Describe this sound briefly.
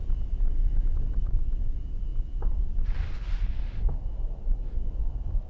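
Wind buffeting the microphone: a loud, uneven low rumble throughout.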